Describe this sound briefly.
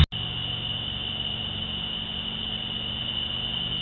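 A steady, high-pitched chorus of night insects, picked up by a trail camera's microphone.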